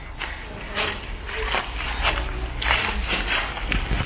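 Footsteps walking on a leaf-strewn dirt path, a handful of uneven steps, over a low steady rumble.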